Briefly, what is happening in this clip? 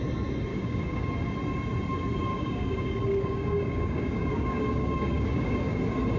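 GWR Hitachi Intercity Express Train (Class 80x) moving alongside the platform. Its wheel-and-rail rumble grows steadily louder, with steady electric whines and one whine that slowly rises in pitch.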